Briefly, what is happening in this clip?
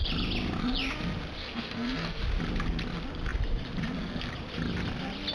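Wild boar piglets grunting, short low grunts over and over.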